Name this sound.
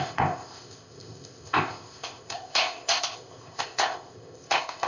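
frying pan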